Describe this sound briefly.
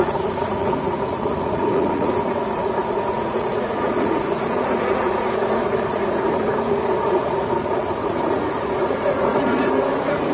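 Insect chorus.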